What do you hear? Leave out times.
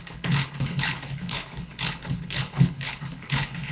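Socket ratchet clicking in quick runs as bolts on a snowmobile chain case are tightened.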